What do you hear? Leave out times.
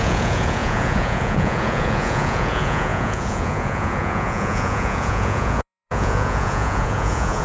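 Steady traffic noise from a busy multi-lane road, with cars, vans, jeepneys and motorcycles passing.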